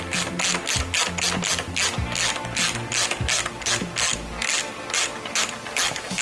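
Small hand ratchet with a hex bit clicking steadily, about four clicks a second, as it backs out the shock yoke bolts on a mountain bike's rear suspension.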